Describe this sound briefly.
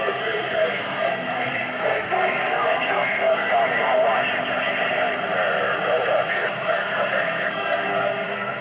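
Stryker SR-955HP radio receiving skip through its speaker: distant stations' voices, thin and garbled, overlapping in static.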